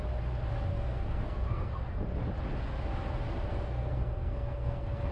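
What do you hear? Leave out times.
Water rushing and churning in a sailing catamaran's wake, with wind buffeting the microphone and a steady low hum underneath.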